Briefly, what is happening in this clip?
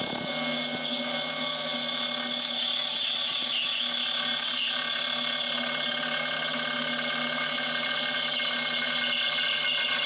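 Bridgeport vertical milling machine running.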